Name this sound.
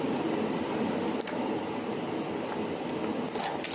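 blister pack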